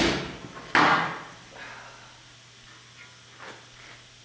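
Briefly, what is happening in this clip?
Powered sheet metal brake running through a bend on a steel strip.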